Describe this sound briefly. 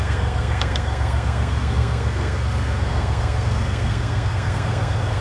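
Approaching DB class 101 electric locomotive and its EuroCity coaches: a low, steady rumble that grows slowly louder as the train comes closer.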